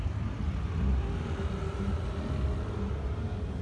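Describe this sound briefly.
Sports-car engines running as the cars creep past in slow traffic.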